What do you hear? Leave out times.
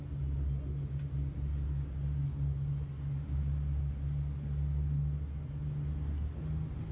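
Sport-fishing boat's engines running steadily underway, the hull pushing through chop.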